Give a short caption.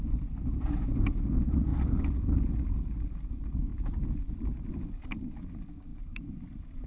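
Downhill mountain bike running fast over a rough dirt trail, heard from a camera on the bike or rider.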